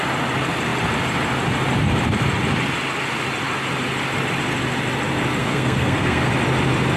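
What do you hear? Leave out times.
BMW M6 convertible's power soft top closing: the roof mechanism runs with a steady hum over the car idling.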